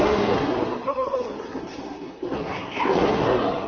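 Wrestlers' bodies hitting the boards of a wrestling ring, a loud thud right at the start and another about three seconds in, each ringing out in a large hall, with voices shouting in between.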